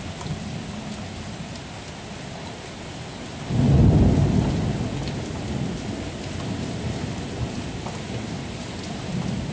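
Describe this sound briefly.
Steady rain falling, with several low rumbles of thunder swelling and fading over it.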